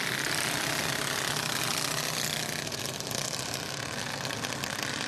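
Several racing go-kart engines running together in a steady, loud drone as the pack laps the dirt track. The pitch of the nearest engine falls over the first few seconds.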